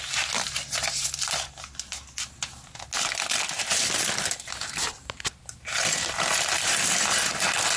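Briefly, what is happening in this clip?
Clear plastic bag and bubble wrap crinkling and rustling as they are handled and pulled open, in uneven bursts with short pauses.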